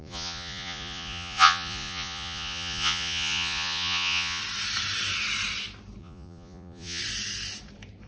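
Hissing spray: one long hiss of about five and a half seconds with a sharp click about a second in, then a shorter hiss of about a second near the end.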